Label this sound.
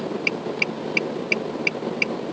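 car chime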